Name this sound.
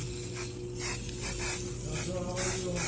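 aerosol spray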